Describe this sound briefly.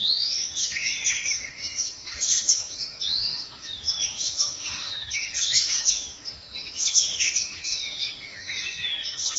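Many small birds chirping together in a continuous, busy chorus of short high calls.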